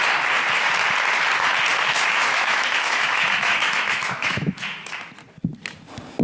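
Audience applauding, the applause dying away about four and a half seconds in. A few soft knocks follow, then one loud thump near the end.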